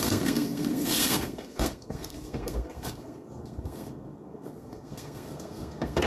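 Rustling handling noise, then a sharp knock about one and a half seconds in and a couple of sharp clicks near the end.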